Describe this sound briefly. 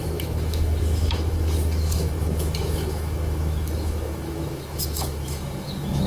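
Light plastic clicks and rubbing as a rear wiper blade is handled and fitted onto its arm, with small birds chirping in the background.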